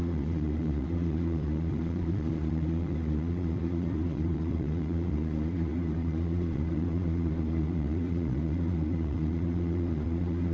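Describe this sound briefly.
Steady, deep cabin drone of a Boeing 737-800 climbing out after takeoff: CFM56-7B turbofan engines and airflow heard from inside the cabin, with a faint high whine over it.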